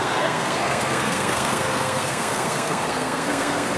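Steady street ambience: traffic noise with indistinct voices in the background.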